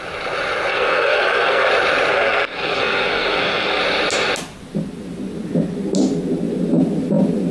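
Tommee Tippee Ollie the Owl sleep aid's small speaker playing its steady hiss-like soothing noise track. After a couple of clicks about four and a half seconds in, it switches to a low, rhythmic heartbeat sound with paired beats.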